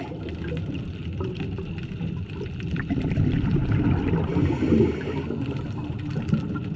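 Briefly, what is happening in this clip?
Scuba diver breathing through a regulator underwater: a steady low rumble.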